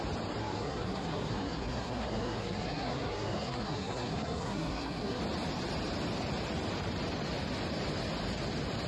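Steady rush of a fast creek's whitewater pouring over small cascades and logs, with a slight change in tone near the end.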